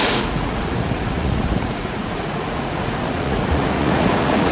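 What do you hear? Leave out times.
Surf washing over a rocky shore, with a sea blowhole spouting spray in a few rushing bursts.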